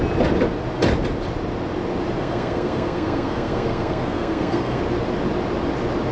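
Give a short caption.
Cab noise of a JR 223-series electric train.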